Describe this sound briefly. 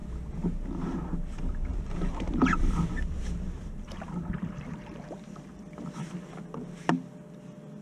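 Kayak paddle strokes dipping and splashing in river water, with a few sharp knocks.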